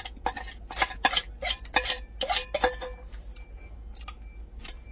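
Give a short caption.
Metal spoon and chopsticks clinking and scraping against a stainless steel food container.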